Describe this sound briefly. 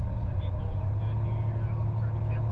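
Heavy-duty wrecker's diesel engine heard from inside the cab while driving: a steady low drone.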